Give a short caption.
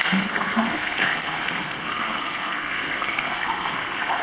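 Hot-spring water trickling and flowing steadily in an indoor bath, with a few brief splashes.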